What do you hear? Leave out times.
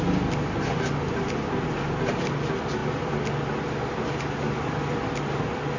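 A steady low mechanical hum, with faint scattered clicks over it.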